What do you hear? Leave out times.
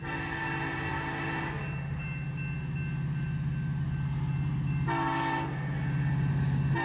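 Canadian National freight train's two diesel locomotives approaching with their engines droning, the air horn sounding three blasts.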